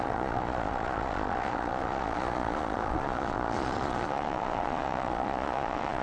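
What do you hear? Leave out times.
A BMW X5 SUV driving.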